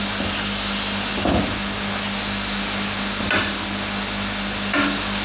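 Wooden spatula stirring apricots in simmering jaggery syrup in a non-stick wok, knocking sharply against the pan about four times over a steady hiss from the cooking pan.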